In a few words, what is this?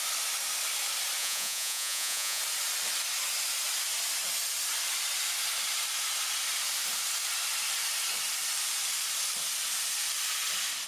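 steam locomotive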